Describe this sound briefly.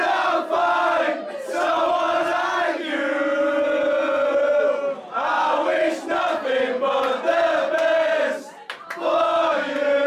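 A group of men loudly singing a chant together in unison, line after line, with brief pauses between the lines.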